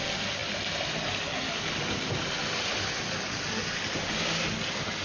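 A steady, even rushing noise outdoors, with no distinct events in it.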